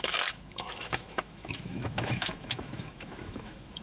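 Handling noises from a plastic soft-drink bottle: a short rustle near the start, then a handful of sharp light clicks spread through the next few seconds.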